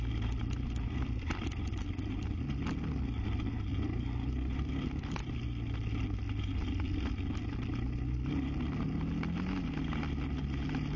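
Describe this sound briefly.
ATV engine running while riding a dirt track, its pitch rising and falling over and over as the throttle opens and eases, over a heavy low rumble and scattered rattles.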